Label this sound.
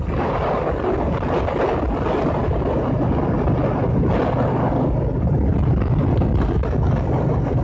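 motorcycle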